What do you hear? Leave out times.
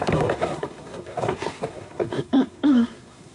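Washi tape rolls being handled.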